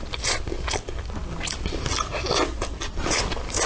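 Close-miked chewing of a mouthful of rice noodles, pork and greens: irregular wet smacks and crisp crunching clicks.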